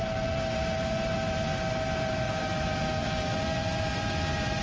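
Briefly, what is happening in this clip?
FPV quadcopter's motors and propellers whining steadily in flight over a rush of wind.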